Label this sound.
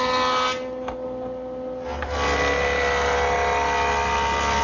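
jointer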